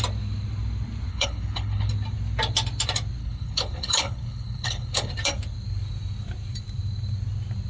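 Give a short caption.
Irregular metallic clicks and clinks of a plain, non-ratcheting hand wrench being turned and refitted on the top bolts of a Sumo Spring bracket under a motorhome chassis.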